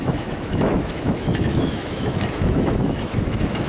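Gusty wind buffeting the microphone: a loud, low rumble that swells and dips with the gusts.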